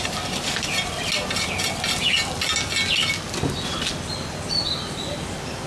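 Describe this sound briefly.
A small garden hand fork raking soil out of a bonsai's root ball: rapid scratching and light clicks of the tines catching in the roots and loose soil.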